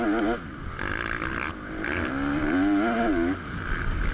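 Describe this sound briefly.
A 450-class motocross bike's engine, heard from the rider's helmet, revving up and falling back again and again through gear changes and corners.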